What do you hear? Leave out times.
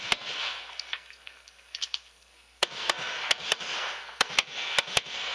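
Pistol fired in quick pairs of shots, double taps.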